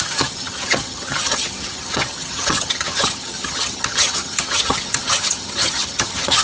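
A spoon stirring thick brownie batter in a plastic tub: irregular clicks, knocks and scrapes as the spoon works through the batter and hits the tub, over a faint steady hum.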